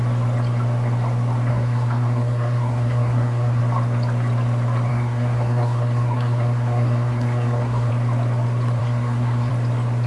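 Aquarium pump running, a steady low hum, with water trickling and small bubbling drips over it.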